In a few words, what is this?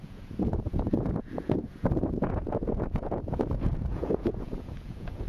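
wind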